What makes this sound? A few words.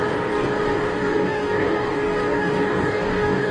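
lathe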